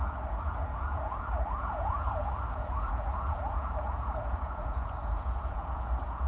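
Distant emergency-vehicle siren in a fast yelp, sweeping up and down about three times a second and fading near the end, over a steady low rumble.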